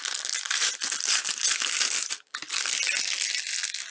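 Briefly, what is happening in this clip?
Crinkly plastic wrapping being torn off trading-card boxes and crumpled by hand.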